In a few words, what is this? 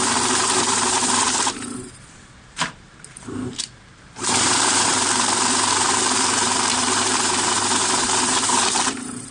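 money counter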